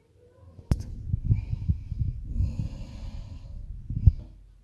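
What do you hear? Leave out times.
A man snoring: a short breath.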